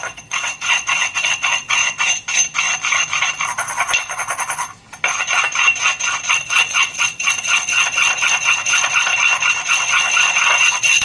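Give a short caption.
Pestle grinding pigment paste in a white ceramic mortar.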